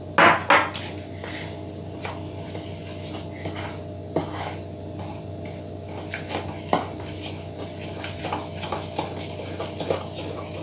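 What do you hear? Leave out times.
Steel spoon clinking and scraping against a steel saucepan as milk is stirred into milk powder.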